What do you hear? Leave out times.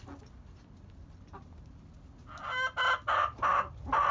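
Chickens clucking.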